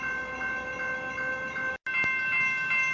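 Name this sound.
crossing bell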